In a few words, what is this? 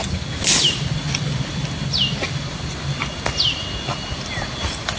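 knocks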